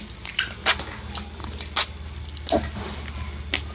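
Mini piglets slurping goat's milk from a dish: a few irregular, wet smacking clicks of their mouths. A steady low hum runs underneath.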